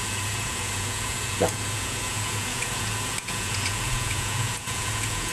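Chopped red onion frying gently in hot olive oil in a stainless steel pot: a soft, steady sizzle as the onion starts to cook.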